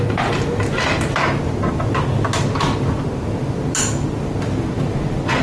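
Light clicks and rattles of an Ethernet cable being handled and plugged into the back of a mini desktop computer, with one sharper click about four seconds in.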